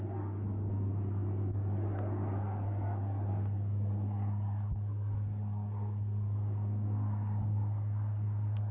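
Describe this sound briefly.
Epic LT single-engine turboprop with its Pratt & Whitney PT6A-67A turbine running, heard from the ground. First a broad rushing engine noise.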